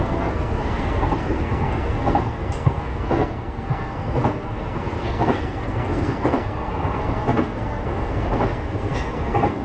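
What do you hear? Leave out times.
E233-series electric commuter train running on the rails, heard from behind the driver's cab: a steady rumble of wheels on track, with irregular clacks as the wheels pass over rail joints.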